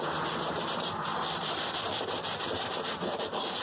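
A hand rubbing over the wet PVC wall of an inflatable hot tub, scrubbing off leftover mould-stain residue: a continuous scratchy rubbing made of many small, irregular strokes.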